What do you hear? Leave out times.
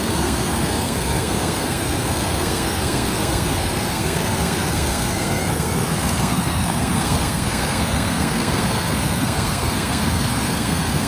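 Waterfall pouring over rock ledges into a gorge: a steady, unbroken rush of falling water.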